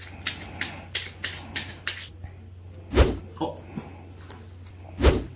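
A run of about eight sharp clicks, roughly three a second, from small plastic hwatu cards being handled and laid down on a blanket, followed by two heavy thumps about two seconds apart with a couple of lighter knocks between them.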